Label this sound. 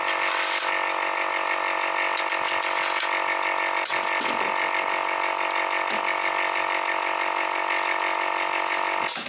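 air compressor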